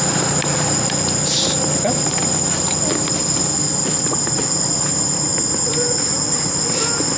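Steady high-pitched drone of insects, with a few faint clicks.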